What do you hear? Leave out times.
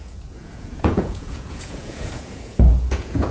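Footsteps on a bare wooden floor: a few irregular steps.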